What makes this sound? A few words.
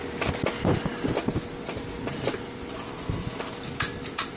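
clicks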